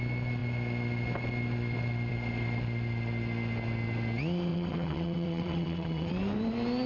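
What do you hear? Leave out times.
Quadcopter's electric motors and propellers whining steadily.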